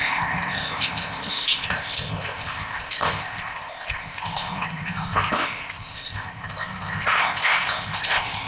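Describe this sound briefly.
Cooking oil heating in a wok, crackling with many scattered sharp pops.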